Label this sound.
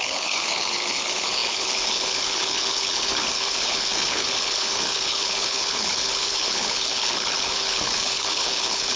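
power scraper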